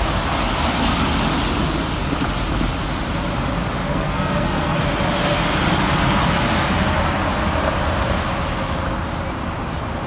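Steady rumble of road traffic and engines, a little louder through the middle, with a brief low bump near the end.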